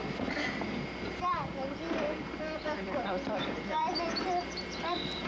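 Indistinct voices talking back and forth, with a couple of sharp clicks right at the start.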